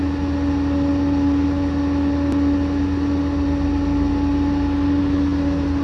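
A steady, unchanging hum: one low pitched tone with fainter overtones above it and a deeper hum beneath.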